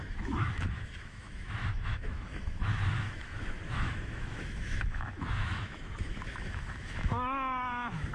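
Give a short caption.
Water rushing and splashing around a surfboard-mounted action camera as the board skims through breaking whitewater.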